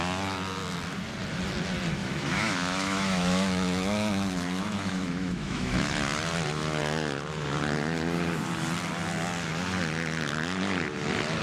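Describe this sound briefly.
Motocross bike engines revving hard around a dirt track, their pitch rising and falling again and again as the riders open and shut the throttle through the corners, with more than one engine heard at once.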